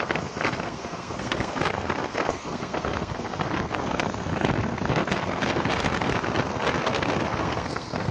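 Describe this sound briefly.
Wind rushing over the microphone from the doorway of a moving passenger train, with the wheels rattling and clicking over the rails underneath. The noise is loud and continuous, dotted with sharp clicks throughout.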